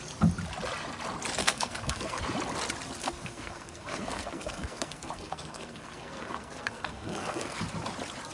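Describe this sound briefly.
Water sloshing and splashing around a scuba diver floating at the surface beside a boat.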